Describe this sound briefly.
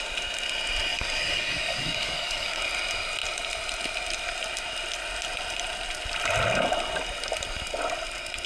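Underwater sound picked up by an action camera while snorkeling over a reef: a steady, muffled water hiss with many scattered sharp clicks and crackles.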